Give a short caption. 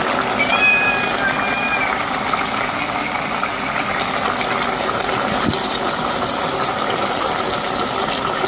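A pot of meat curry simmering on a gas stove: a steady bubbling hiss with a faint crackle.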